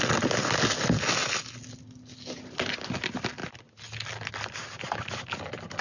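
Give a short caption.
Cellophane shrink wrap being torn and crumpled off a sealed cardboard trading-card box.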